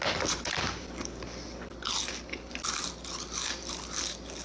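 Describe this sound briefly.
Close-miked crunching bites into fast food, a burger and fried sides, with wet chewing in between; the crunches come irregularly, a few of them noticeably louder.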